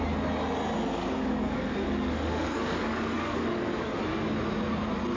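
Steady, loud street noise, with a motor vehicle running close by as a continuous low hum.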